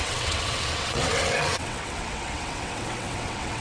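Sugar syrup boiling in a pot on a gas stove: a steady bubbling hiss. A brief louder noise about a second in stops abruptly just before the two-second mark.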